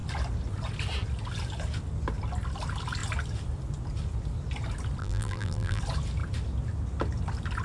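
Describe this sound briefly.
Water dripping and splashing as leafy greens are rinsed by hand in a plastic tub of water and lifted out dripping in a colander. A steady low rumble runs underneath.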